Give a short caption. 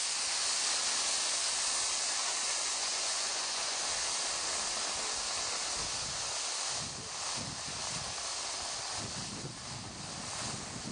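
Homemade potassium-nitrate rocket motor, clamped in a bench vise, static-firing.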